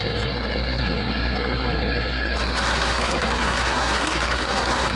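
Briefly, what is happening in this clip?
Industrial plant machinery running with a steady low hum.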